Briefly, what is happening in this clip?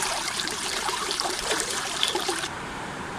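Snowmelt water trickling out from under a snowbank over gravel and pebbles, a close, busy bubbling trickle.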